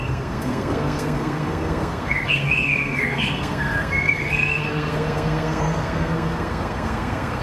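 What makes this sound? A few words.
bird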